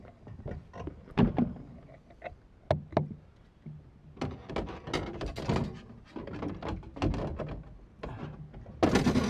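Irregular clicks, knocks and clatter of hands and channel-lock pliers working hose fittings onto a gold dredge's air compressor, with a louder rasping noise about a second long near the end.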